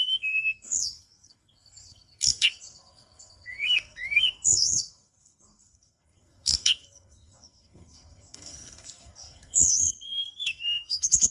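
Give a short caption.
Hill blue flycatcher singing: phrases of quick, clear whistled notes, many sliding down in pitch, broken by short pauses.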